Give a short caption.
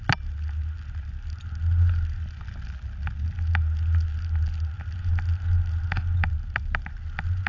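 Wind buffeting the microphone of a handheld pole-mounted action camera while skiing fast through deep powder snow, a continuous rumbling rush. Scattered sharp knocks and clicks run through it.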